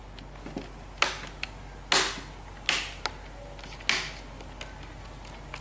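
Replacement keyboard of an Asus Eee PC Seashell netbook being pressed down along its edges, giving about five sharp plastic clicks roughly a second apart, with a few fainter ticks between: the keyboard's tabs snapping into their latches, the sign that it is locked in place.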